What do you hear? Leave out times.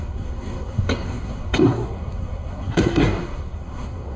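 Repeated rubbing strokes worked by hand over a rug.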